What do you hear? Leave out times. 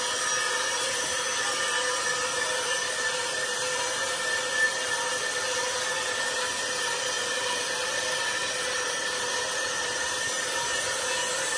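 Metalworking machine running steadily, with a constant whine of several steady tones over a hissing, scraping noise.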